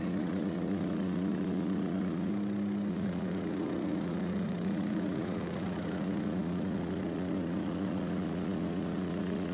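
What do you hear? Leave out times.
Helicopter running close by.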